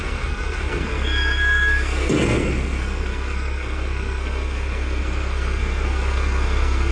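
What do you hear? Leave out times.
Peterbilt 320 garbage truck's diesel engine idling with a low, steady rumble while its McNeilus front-loader lift arms come down.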